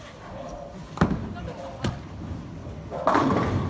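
Bowling ball hitting the pins, a loud clatter starting about three seconds in and lasting most of a second, after two sharp knocks in the alley.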